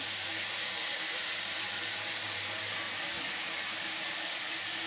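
Large log band saw running steadily: an even, loud hiss from the blade and wheels over a steady low motor hum.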